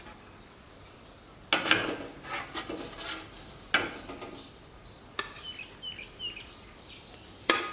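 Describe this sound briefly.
A metal spatula clinking and scraping against an aluminium steamer's perforated tray as steamed chicken pieces are lifted out onto a plate.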